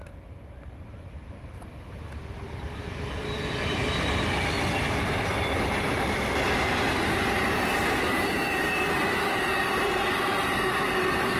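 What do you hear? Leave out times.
Amtrak Coast Starlight passenger train passing close at speed.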